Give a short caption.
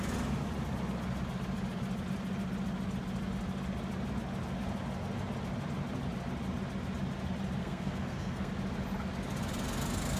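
Scania N94UB city bus with a Castrosua Versus body: its diesel engine runs steadily as the bus passes close by and pulls away.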